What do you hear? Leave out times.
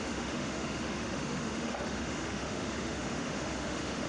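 Kobelco SK200 excavator's diesel engine running steadily under load as it tracks up onto the tilted deck of a self-loader truck, a loud, even drone.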